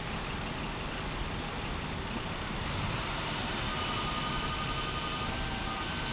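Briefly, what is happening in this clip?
Utility bucket truck running steadily, a constant engine-and-machinery noise.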